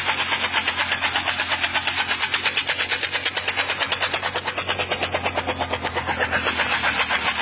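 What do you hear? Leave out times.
Motorcycle engine running steadily with a fast, even pulsing beat, driving its rear wheel, which is rigged as a chopper cutting green fodder for animals.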